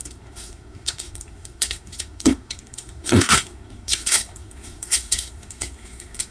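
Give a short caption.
Sticky tape being pulled off a roll and torn by hand, a string of short crackles and rips with small clicks between them.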